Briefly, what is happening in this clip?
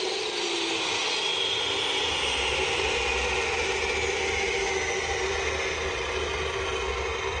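Electric concrete cutter's diamond blade cutting through a concrete slab: a loud, steady whine over grinding noise.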